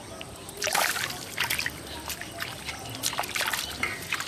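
Shallow pond water splashing and trickling as a small hooked fish is pulled out on a hand line, with one sharp, loud splash about a second in, then several smaller splashes.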